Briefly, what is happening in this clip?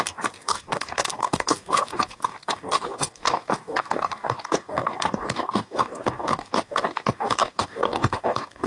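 Horse hooves clicking and crunching on a dry, stony dirt track, an irregular run of hoof-falls.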